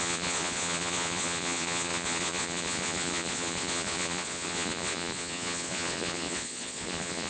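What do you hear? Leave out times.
Freight cars rolling past close by: a loud, steady rumble of steel wheels on the rails, with clickety-clack as the wheels cross rail joints.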